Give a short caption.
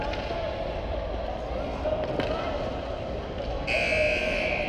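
Youth ice hockey play heard on the ice: skate blades scraping and cutting.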